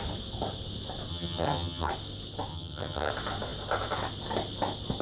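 German Shepherd dog chewing and crunching dry kibble from a plastic bowl: quiet, irregular crunches about three a second.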